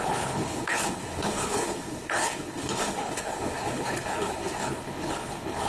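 Spoon stirring a ground onion, tomato and yogurt masala paste as it fries in oil in a pan, a steady stirring-and-frying noise. A few sharp clinks of the spoon against the pan come through it, the loudest about half a second in and again about two seconds in.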